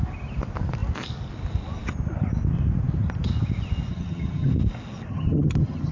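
Wind buffeting the microphone: an uneven low rumble that swells twice near the end, with a few faint clicks.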